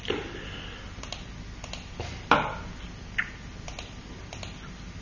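Clicks of a computer mouse and keyboard as CAD software is worked: a dozen or so short, sharp clicks at uneven intervals.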